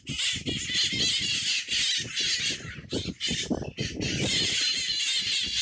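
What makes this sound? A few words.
bird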